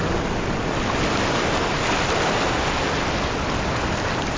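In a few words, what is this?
wind and water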